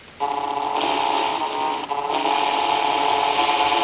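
Electric drill starting about half a second in and running at a steady pitch, its bit spotting the position of a mounting hole through a chassis-mount power resistor's tab.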